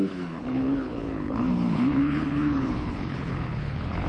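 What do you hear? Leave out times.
Honda motocross bike engine revving hard, its pitch climbing through the gears and falling each time the throttle is rolled off, over and over.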